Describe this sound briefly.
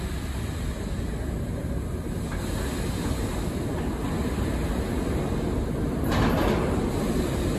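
New York City subway train running in an underground station, a steady low rumble growing slowly louder.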